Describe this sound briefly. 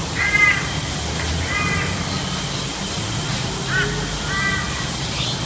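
A bird giving about half a dozen short calls, faint, over a low steady hum.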